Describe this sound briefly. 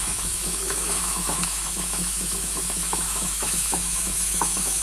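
Wooden spatula stirring thick sweet pongal in a metal pot.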